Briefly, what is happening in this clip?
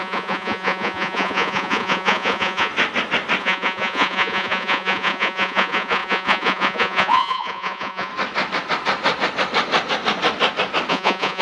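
Steam locomotive hauling a train towards the camera, its exhaust beating steadily.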